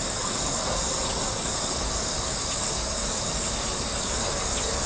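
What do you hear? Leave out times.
Steady chorus of crickets, several high even trills layered together, over a low rumble.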